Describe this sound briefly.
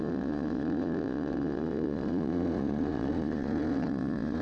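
Enduro dirt bike engine idling steadily.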